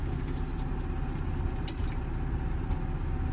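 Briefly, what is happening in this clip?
Fishing boat's engine running steadily.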